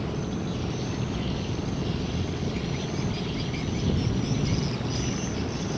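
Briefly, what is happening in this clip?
Steady rumble and rushing wash of a large cargo ship passing close by.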